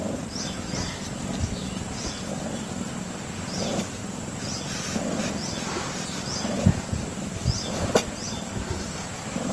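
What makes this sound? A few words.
chirping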